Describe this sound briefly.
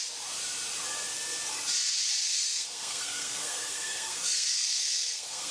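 5-axis CNC router spindle driving a thin cutter through the faces of a block, machining a ball inside a cube. The cut runs in repeated passes.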